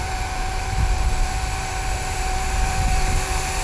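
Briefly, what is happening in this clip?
Blade 180 CFX electric RC helicopter flying.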